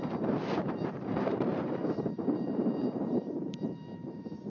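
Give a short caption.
Electric motor and pusher propeller of a Multiplex Funjet Ultra model jet whining high overhead.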